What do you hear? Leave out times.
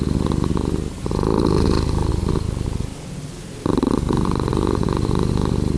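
Domestic cat purring, slowed down in editing.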